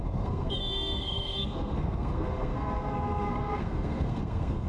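Two vehicle horn honks, each about a second long and at different pitches, over steady low road noise.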